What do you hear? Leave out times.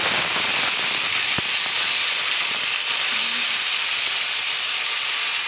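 Water poured into hot oil with fried onion and spice pastes in a stainless steel pot, setting off a sudden loud sizzle and hiss of steam.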